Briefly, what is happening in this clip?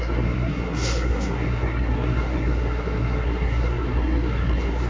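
Steady low mechanical hum and rumble with a few steady tones riding on it, running unchanged throughout, with a few faint clicks over it.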